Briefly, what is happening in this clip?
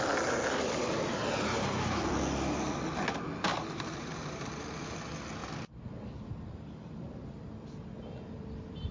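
Skateboard wheels rolling on rough concrete, with a few sharp clacks of the board hitting the ground.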